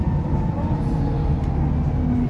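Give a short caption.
A bus heard from inside the passenger saloon while under way: steady engine and road rumble, with a faint whine that slowly falls in pitch.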